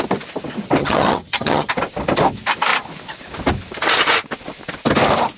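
Air-powered wrench running in a series of short bursts, about seven, as it loosens the bolts on a car door's hinges.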